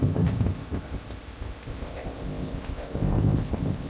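Wind buffeting the microphone: an uneven low rumble that rises and falls in gusts, strongest about three seconds in.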